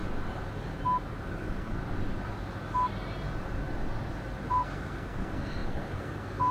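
Hemodialysis machine running: a short, high beep repeats about every two seconds over a steady machine hum that swells and fades in a regular rhythm.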